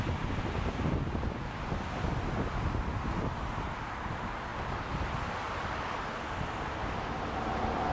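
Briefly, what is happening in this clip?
Steady wind rush over a GoPro's microphone and tyre and road noise of a car driving at highway speed, with a heavy low rumble.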